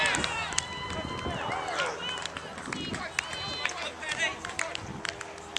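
Players' shouts and calls carrying across an outdoor sports pitch during play, with a few sharp clicks among them.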